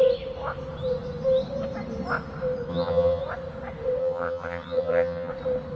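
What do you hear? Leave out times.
Swamp ambience: a dense chorus of frogs calling on a steady pitch in quick pulses, with many short sharp calls and birds chirping over it.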